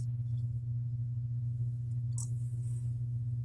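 Steady low electrical hum, with two faint light clicks about two seconds apart as small nuts are worked onto the flight controller's mounting screws.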